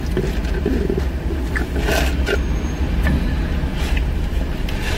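Small eating and drinking sounds: a plastic drink cup and straw being handled and stirred, with a few short clicks and scrapes, and chewing, over a steady low hum.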